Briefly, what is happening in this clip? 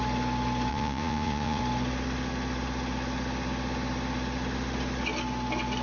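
Kubota L45 backhoe's diesel engine running steadily while the backhoe arm is worked.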